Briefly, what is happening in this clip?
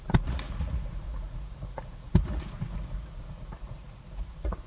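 Aerial firework shells bursting at a distance.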